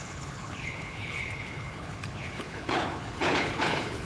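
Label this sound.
animal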